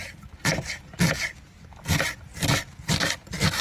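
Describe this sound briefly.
Kitchen knife slicing and dicing a red onion on a wooden cutting board.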